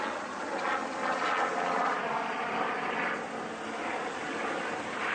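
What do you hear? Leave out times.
A steady engine drone with a faint pitched hum, swelling and fading gently in level.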